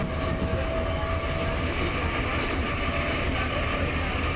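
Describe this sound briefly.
Ezh3 metro train pulling away and accelerating, heard inside the car.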